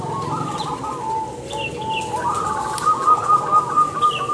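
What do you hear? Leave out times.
Many caged zebra doves (perkutut) cooing at once in overlapping, rhythmic phrases.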